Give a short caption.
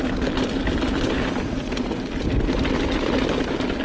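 Mountain bike riding down a dirt trail: tyres rolling over dirt and dry leaves, with many small knocks and rattles from the bike over bumps.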